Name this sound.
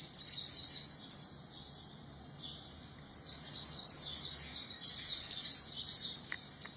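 white-eye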